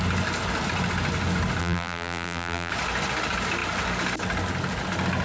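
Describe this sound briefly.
Kubota DC70 crawler combine harvester running under load while cutting and threshing rice.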